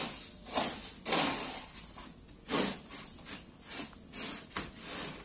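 Plastic cup scooping and scraping dry ground corn on a woven bamboo tray: a series of short, gritty rustling swishes at an uneven pace.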